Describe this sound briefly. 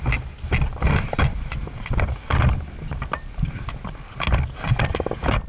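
Lego monster truck driving across a wooden floor, its plastic bricks and wheels clattering in a fast, irregular run of knocks and rattles over a low rumble.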